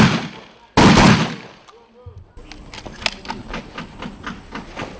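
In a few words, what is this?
shotgun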